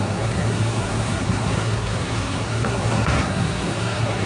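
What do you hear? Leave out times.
Yellow egg noodles and glass noodles being tossed and stirred in a nonstick wok with two wooden spatulas: a faint sizzle with scattered taps and scrapes of wood against the pan, about ten in all. A steady low hum runs underneath.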